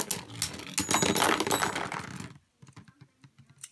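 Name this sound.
spinning top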